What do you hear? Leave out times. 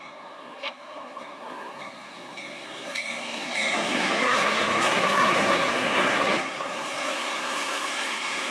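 A freight train passing.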